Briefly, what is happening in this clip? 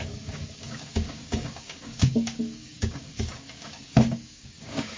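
Kitchen tap running into a stainless steel sink, the water splashing over hands rubbing chopped vegetables in a metal mesh colander. A few short sharp knocks come through the steady rush of water.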